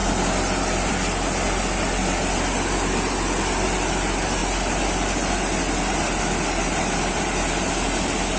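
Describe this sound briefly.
Bansal multicrop thresher running steadily under load while threshing crop, driven by a Mahindra Arjun 555 DI tractor. It makes a continuous mechanical rumble and rush with a steady high hiss over it.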